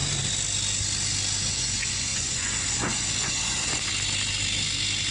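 Steady hiss over a low hum from a 6040 CO2 laser engraving-cutting machine running, with a light click about three seconds in.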